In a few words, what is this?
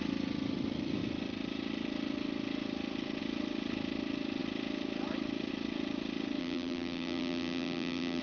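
engine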